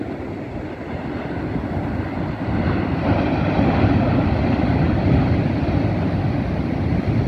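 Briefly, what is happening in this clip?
Big ocean swell breaking on a rocky shore.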